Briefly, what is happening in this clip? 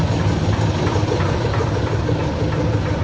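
Class 04 shunter's Gardner eight-cylinder diesel engine idling steadily while it warms up after a cold start, heard close up from the engine compartment.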